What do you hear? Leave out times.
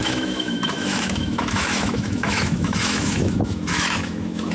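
Wet cement slurry being scraped and dragged across a brick-tile floor with a straightedge.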